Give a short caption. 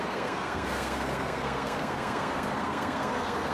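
City street ambience: steady road traffic noise with people's voices in the background.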